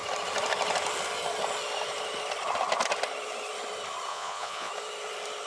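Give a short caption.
Huina RC dump truck's small electric motors and gears whirring steadily as it drives and works its tipping bed.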